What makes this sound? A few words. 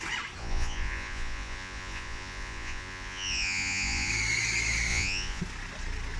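car engine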